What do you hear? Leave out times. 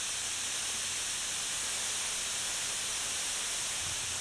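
Jet Central Rabbit kerosene model turbine engine running at high speed, around 130,000 RPM: a steady jet hiss with a faint high whine held throughout.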